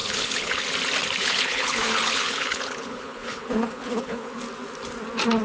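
Sugar syrup poured from a bucket splashes into a wooden hive-top feeder for about three seconds, then stops. Honeybees buzz steadily throughout, and a couple of sharp knocks come near the end.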